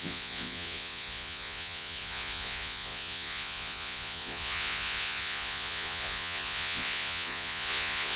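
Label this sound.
frying steak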